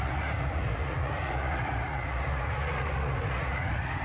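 Airbus A320 jet engines, a loud, steady rushing noise, as the airliner rolls along the runway past the listener.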